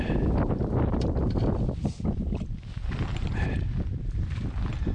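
Wind buffeting the microphone in a steady low rumble, with scattered short knocks and clicks.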